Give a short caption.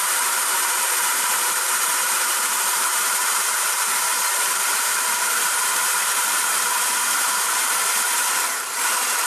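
Cordless drill driving a drill-powered cable winch, running steadily with a whine as it lowers a hanging gas cylinder.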